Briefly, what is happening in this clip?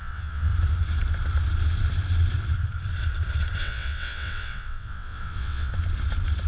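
Wind buffeting an action camera's microphone during a snowboard descent.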